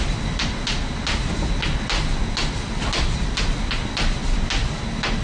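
Chalk clicking and tapping on a blackboard as an equation is written: sharp, irregular taps, about two to three a second.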